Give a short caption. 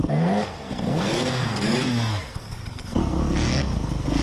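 Single-cylinder four-stroke engine of a 2009 Honda CRF250X enduro bike being ridden.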